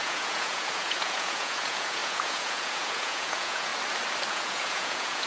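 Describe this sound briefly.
Heavy rain falling steadily: a dense, even hiss of rain with occasional sharper drop hits standing out.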